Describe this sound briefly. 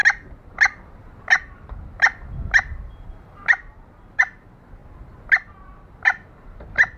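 Junglefowl hen's lure call.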